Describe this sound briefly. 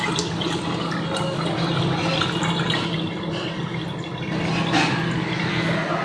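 Steel wool scrubber rubbing on a stainless steel pot.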